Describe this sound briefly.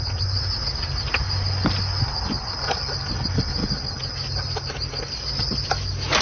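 Insects trilling steadily at one high pitch.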